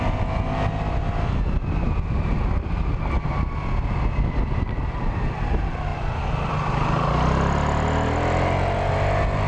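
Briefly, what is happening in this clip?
Vespa LX 125 ie scooter's single-cylinder four-stroke engine running under way, its pitch rising and falling with the throttle, under constant wind and road noise.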